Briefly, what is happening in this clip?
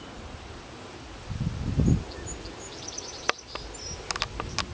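Outdoor ambience with a steady high insect drone.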